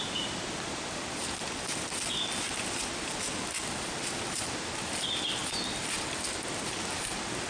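A deer's hooves stepping through dry fallen leaves and twigs: an irregular scatter of faint crackles and rustles, the sharpest about three and a half seconds in. Three short high chirps sound among them.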